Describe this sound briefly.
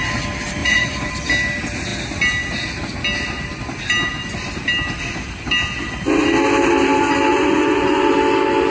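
Passenger coaches rolling past with a steady low rumble and a run of short high squeaks.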